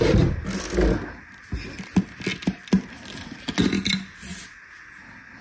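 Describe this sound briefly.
Unboxing handling noise: a cardboard box and its paper and plastic packaging being handled, with irregular rustles, scrapes and knocks that come in bursts.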